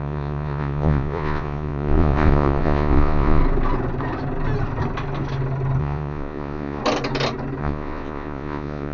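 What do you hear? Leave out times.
New Holland tractor's diesel engine running, heard from inside the cab.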